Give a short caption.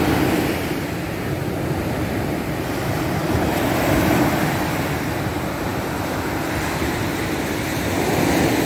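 Surf breaking on the shore.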